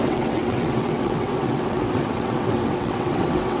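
Countertop blender running steadily on low speed, its motor humming as it purées cubed potatoes, warm stock and cheese into a thick soup.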